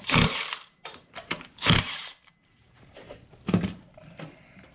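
Cordless impact wrench on the rear sprocket nuts of a motorcycle wheel, firing in two short bursts about a second and a half apart, followed by a single heavy knock near the end.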